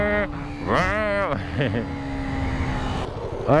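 On-board sound of a Yamaha YZF-R125 single-cylinder 125cc motorcycle being ridden: a steady engine hum under rumbling wind noise on the microphone, with a man's wordless vocal sounds over it.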